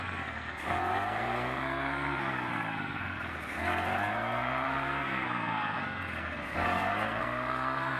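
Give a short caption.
Brush cutter engine, fitted with a wheat-reaping attachment, running hard while cutting standing wheat.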